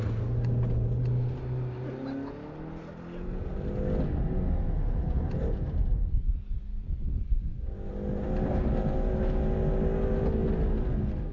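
Mini Cooper's engine revving up and accelerating hard, held at high revs, with a rough rumble of tyres on loose dirt in the middle. A steady engine note returns from about two-thirds of the way through.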